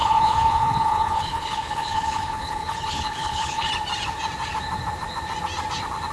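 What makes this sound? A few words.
insect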